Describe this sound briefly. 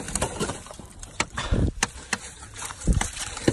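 Dry leaves and sticks crackling and a rusted sheet of tin scraping and knocking as it is pried up off the leaf litter. Irregular clicks and a few dull thuds.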